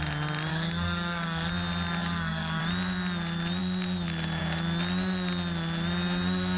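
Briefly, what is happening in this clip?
X550AIOP quadcopter's brushless motors and propellers humming in flight, heard from the onboard camera: a steady buzzing tone that rises and falls in pitch as the throttle changes.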